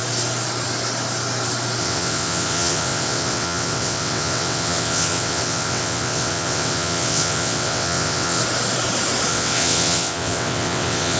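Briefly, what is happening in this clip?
Compressed-air paint spray gun hissing steadily as it sprays black primer onto a truck cab.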